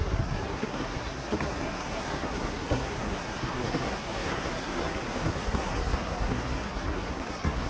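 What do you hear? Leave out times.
River rapids rushing steadily around a canoe, with wind rumbling on the microphone.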